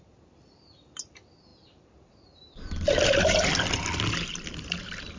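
Coconut water poured from a freshly opened coconut into a glass jug holding ice. It starts as a loud splashing rush about two and a half seconds in and thins to a trickle. A single sharp knock comes at the very start.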